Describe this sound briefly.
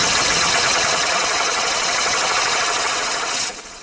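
Catherine wheel firework burning.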